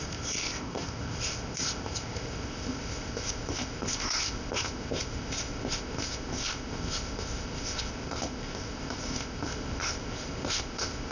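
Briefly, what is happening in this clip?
Wooden spoon stirring dry flour and cocoa powder in a stainless steel bowl: scraping.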